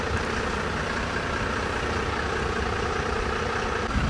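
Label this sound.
vehicle engine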